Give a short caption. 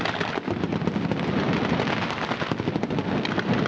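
Fireworks display: a dense, continuous barrage of rapid cracks and bangs, with no pauses.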